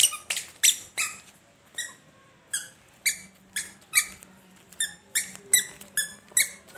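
A toddler's squeaky sandals squeak with each step as he walks on concrete: short, high squeaks, about two to three a second, with a few brief gaps.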